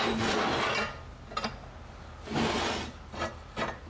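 Cut steel pieces sliding and scraping across a metal table top in two scrapes, the louder one at the start and another about two and a half seconds in, with a few light metal clinks as they are set against each other.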